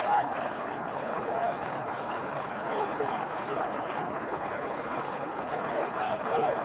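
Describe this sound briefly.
Distant shouts and calls from rugby players and sideline spectators over a steady outdoor background noise.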